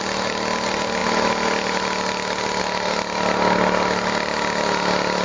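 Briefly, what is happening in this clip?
Garden tractor engine running steadily.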